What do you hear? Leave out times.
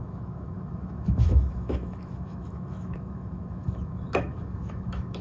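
A cat's paws thumping and scrabbling on a rug as it pounces and bats at a feather wand toy: scattered soft thumps and short scrapes.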